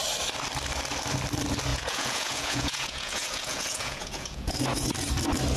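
Plastic wrapper of a Maggi instant-noodle packet crinkling as it is opened and handled, with the dry noodle block crackling as it is pulled out. A few sharper cracks come near the end.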